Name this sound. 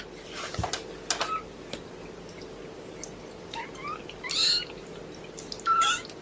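kitten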